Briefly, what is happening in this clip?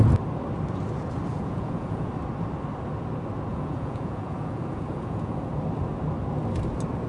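Steady road and engine noise of a car at highway speed, heard from inside the cabin: an even low rumble. Several brief thumps and knocks break through it.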